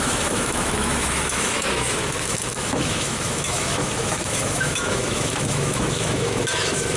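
Flatbread frying on a flat griddle with a steady sizzle, while metal spatulas scrape and tap on the griddle surface as the bread is folded and turned, giving several sharp clicks.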